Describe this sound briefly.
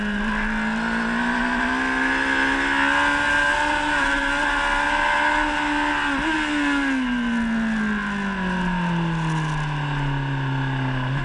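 Honda CBR1000RR SP Fireblade's inline-four engine revving hard, heard from the bike with wind rush over the microphone.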